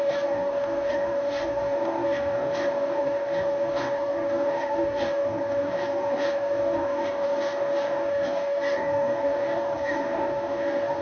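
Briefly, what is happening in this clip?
Thiel Duplex 158 milling machine running a Wohlhaupter UPA5 facing and boring head: a steady geared whine in several pitches.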